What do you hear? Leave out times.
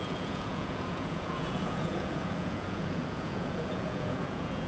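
Steady running noise of H0-scale model trains on an exhibition layout, a continuous rumble of wheels on track blended with hall hum.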